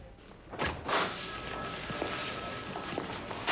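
A door is opened: a sharp click of the latch about a second in, a rush of noise while it swings open, and a sharp knock near the end.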